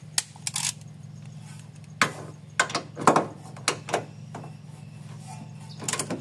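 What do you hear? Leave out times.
Hand ratchet wrench on a 19 mm control-arm bolt being loosened by hand: scattered metallic clicks and clinks.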